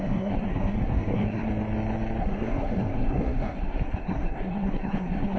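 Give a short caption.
Scooter engine under way, its pitch climbing steeply as it accelerates.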